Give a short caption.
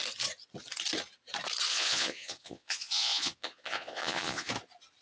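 Foil wrappers of 2020 Topps Tribute baseball card packs crinkling and tearing as the packs are pulled from the box, handled and ripped open, in a series of short rustling bursts.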